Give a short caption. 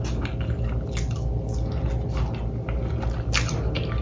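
Close-miked chewing and mouth sounds of a person eating pancakes and crisp bacon, with many small crunches and sharp clicks, over a steady low hum.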